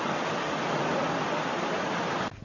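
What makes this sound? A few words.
waterfall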